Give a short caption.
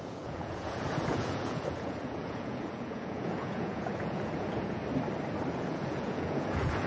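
Stream water rushing over rocks below a small waterfall, a steady wash of noise.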